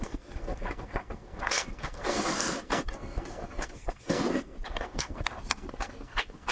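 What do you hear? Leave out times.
Close-miked slurping of instant noodles and spicy broth: several long slurps.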